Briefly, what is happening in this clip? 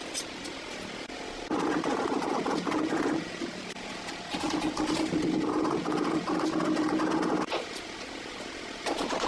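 Ceramic wall tiles being pressed and rubbed back and forth into cement mortar by hand.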